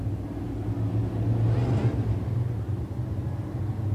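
A pack of dirt super late model race cars with V8 racing engines accelerating together on a restart. The engine noise grows louder over the first couple of seconds, then runs steadily.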